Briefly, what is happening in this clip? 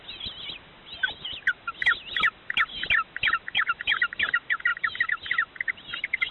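Penguins calling.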